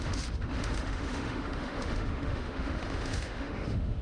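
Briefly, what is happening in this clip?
Mountain bike riding down a dirt bike-park trail: wind rushing over the microphone and tyres rolling on dirt, with a steady buzzing hum and several short drops in level.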